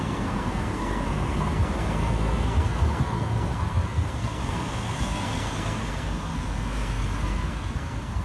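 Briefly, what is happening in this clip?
Electric tram in Bilbao approaching and passing close by.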